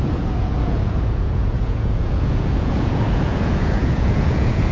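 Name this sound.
wind noise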